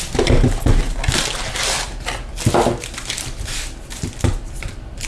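Foil-wrapped trading-card packs being handled and set down on a table: crinkling of the wrappers with scattered taps and knocks, the loudest about half a second in and near two and a half seconds in.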